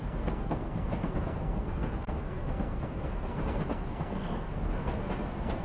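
Durango & Silverton narrow-gauge passenger car rolling along the track: a steady rumble with irregular clicks and clacks of the wheels over the rails, heard from an open-sided car.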